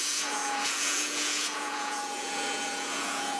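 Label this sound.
vacuum cleaner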